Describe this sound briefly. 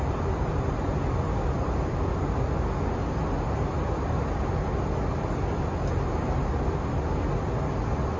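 Steady cabin noise of an Airbus A320 in flight, heard from inside the cabin: a dense rush of airflow and engine drone, heaviest in the low end.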